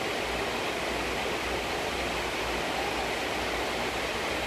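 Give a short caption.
Steady rushing noise of a ride in an open cabin of a Doppelmayr cabriolet lift.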